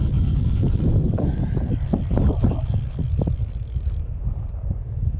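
Wind rumbling on the microphone aboard a small boat, with short splashes of water slapping against the hull through the middle.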